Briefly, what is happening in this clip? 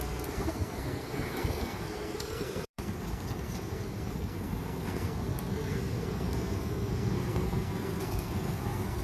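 Glutton battery-electric street litter vacuum running steadily, its suction fan drawing through the hose as the nozzle is swept over paving stones.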